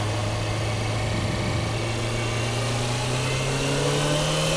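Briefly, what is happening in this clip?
Kawasaki Ninja 636 inline-four engine running at low revs as the motorcycle rides off.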